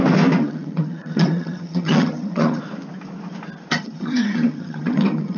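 A metal gas barbecue being shoved and slid into a car's cargo area: irregular clunks and knocks with short scrapes of metal against the car's body and trim. Sharp knocks come right at the start and again about three and a half seconds in.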